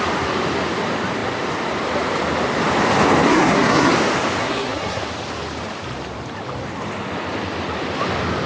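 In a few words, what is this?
ocean waves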